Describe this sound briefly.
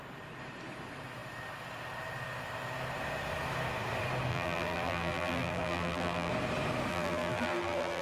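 An InterCity 225 express, a Class 91 electric locomotive with Mark 4 coaches, approaching and passing at speed. A rising rumble with a whine that dips slightly in pitch gives way to fast, dense wheel clatter as the coaches go by.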